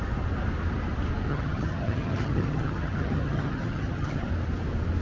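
Steady city-street ambience in a busy night alley: an even low rumble with faint voices of passers-by.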